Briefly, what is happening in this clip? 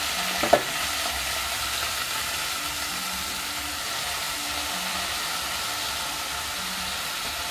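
Chopped sukuma wiki (collard greens) sizzling as it fries with onions in a metal pot, a loud steady hiss with a few sharp knocks from the pot and utensils.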